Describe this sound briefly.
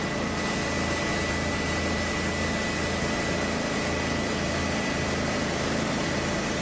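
Motorboat engine running steadily under way at speed, with the rush of water from the hull and wake.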